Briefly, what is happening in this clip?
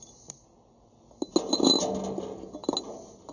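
Metal clinking and scraping as the oil filter cover of a 1966 International Harvester 404 tractor is set back on its housing and worked into place. A few light ticks come first.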